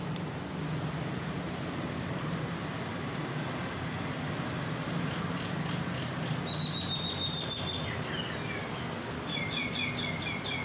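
A bird calling over a steady background hum: a quick run of high chirps about six and a half seconds in, a few falling whistles, then another short run of chirps near the end.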